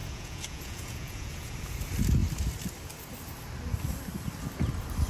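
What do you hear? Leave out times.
Wind rumbling on the microphone.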